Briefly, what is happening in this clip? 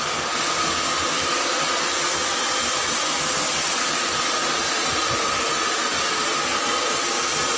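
Handheld hair dryer running steadily as it dries wet hair, a constant rush of air with a steady whine through it.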